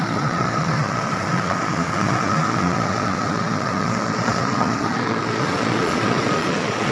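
Kobelco SK350LC excavator's diesel engine running steadily close by, with a constant high whine over the low engine hum.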